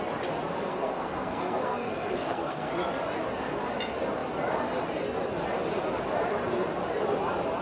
Av. Paulista - Cerqueira César, São Paulo - SP, 01310-928, Brasil - praça de alimentação - Shopping Center 3
#food #people #alimentacao #sp #saopaulo #brazil #br #consolacao #avenida #paulista #voices